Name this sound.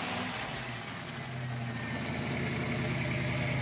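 V8 engine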